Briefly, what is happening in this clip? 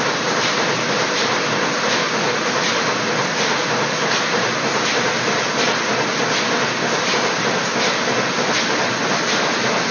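Steady machinery noise on the floor of a plastic injection-moulding plant.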